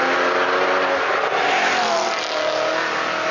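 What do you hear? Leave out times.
Motorcycles and cars passing one after another at speed on a race track, their engines revving high.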